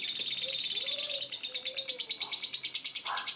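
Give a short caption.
Lovebird singing its long, unbroken rapid chatter ("ngekek"): a very fast run of high ticking notes with no pause.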